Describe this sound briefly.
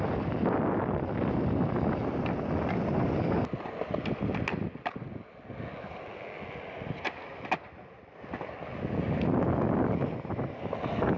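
Skateboard wheels rolling over smooth concrete with a steady rumble that swells and fades, broken several times by sharp clacks of the board popping, landing and striking the ground.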